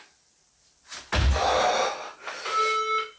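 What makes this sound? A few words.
breathing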